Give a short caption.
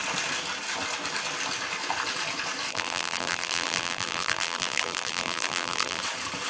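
Water pouring from a stream into a fish tank and splashing on the surface, a steady dense crackle of small splashes.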